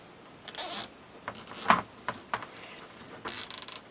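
Plastic deco mesh crinkling and rustling as it is gathered and fastened by hand onto a wire wreath frame: two short scratchy bursts, one about a second in and one near the end, with small clicks and rustles between.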